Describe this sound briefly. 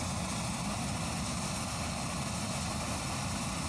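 Hot air balloon's propane burner firing, a loud steady roar.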